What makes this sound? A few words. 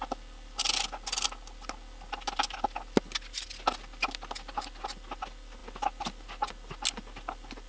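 bolts and tools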